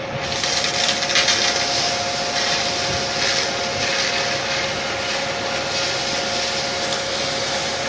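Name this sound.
fire engine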